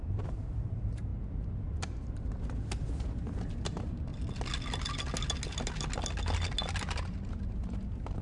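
Scattered sharp clicks, then a dense rapid clatter of small hard objects lasting about two and a half seconds, with a faint ringing.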